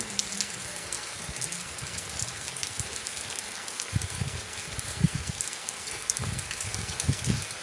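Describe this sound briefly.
Steady rain falling, a dense hiss full of small drop ticks.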